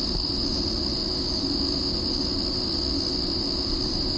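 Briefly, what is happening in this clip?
Steady chorus of crickets, an unbroken high-pitched trill, over a low, even background rumble.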